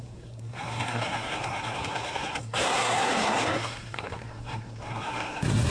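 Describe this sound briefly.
Electric motors of an RC 4x4 mud truck whining as it churns through mud and water, with two loud bursts of splashing as the tires spin up spray.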